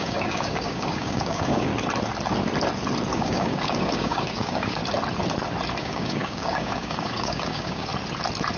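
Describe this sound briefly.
Thin stream of tap water running steadily into a bathroom sink, splashing at the drain with small scattered patters.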